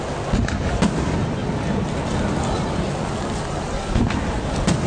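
Aerial firework shells bursting overhead: four booms, a pair about half a second apart near the start and another pair about four seconds in, over the steady hiss of falling rain.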